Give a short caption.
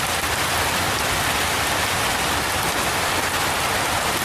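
Steady rain: an even, unbroken hiss with occasional sharper drop ticks.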